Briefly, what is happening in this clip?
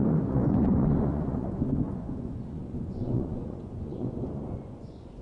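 A peal of thunder.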